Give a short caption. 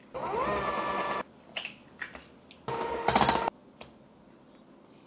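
KitchenAid electric hand mixer running in four short bursts, its motor whirring with the beaters in the batter.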